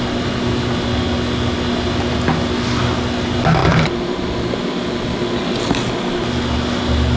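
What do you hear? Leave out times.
A blender pitcher and plastic cups being handled.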